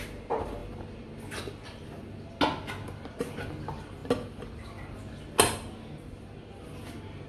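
Lidded metal moi moi plates being set down in a large stainless steel pot, clinking and knocking against each other and the pot wall several times, the loudest knock about five and a half seconds in.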